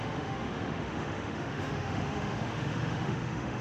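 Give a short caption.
Riding a motor scooter in heavy city traffic: a steady rush of road and traffic noise.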